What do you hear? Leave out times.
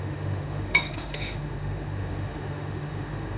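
Metal spoon clinking against a ceramic bowl a few times as filling is scooped out, over a steady low hum.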